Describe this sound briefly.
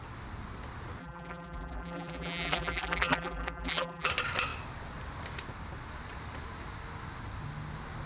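Steel tape measure being pulled out and handled against a metal crossbar, its blade rattling and clicking in short spells several times, over a steady low hum.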